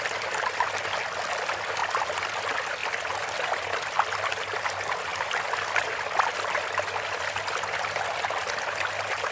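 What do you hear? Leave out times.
Running water babbling steadily, with many small splashes and drips.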